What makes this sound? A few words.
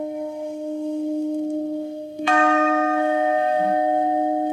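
church bell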